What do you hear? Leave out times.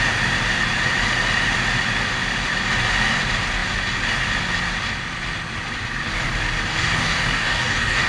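Motorcycle heard onboard.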